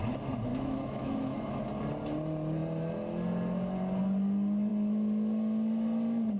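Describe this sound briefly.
Volvo 940 Group H rally car's engine at high revs, heard from inside the cabin, pulling hard and climbing through the gears.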